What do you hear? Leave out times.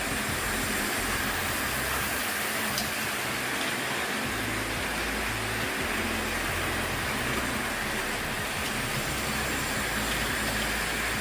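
Hornby 00-gauge model train running steadily around the track, two small electric tank locomotives hauling breakdown crane wagons: the even running noise of the motors and of the wheels on the rails.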